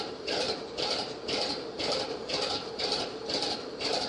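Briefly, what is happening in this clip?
The GMC 503 V6 engine of a 1956 GMC 630 fire truck, turning over on its first start in 25 years.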